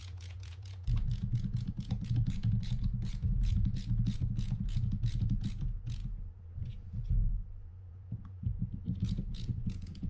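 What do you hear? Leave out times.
Ratcheting screwdriver clicking in a rapid, even run as it drives the screws of a Penn 320GTi fishing reel's side plate, over a low rumble of the reel being handled.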